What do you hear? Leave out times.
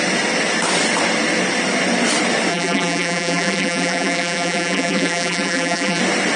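Steady background hiss, with a few light clinks and knocks of metal kitchenware as a steel plate used as a lid is lifted off an aluminium cooking pot and handled.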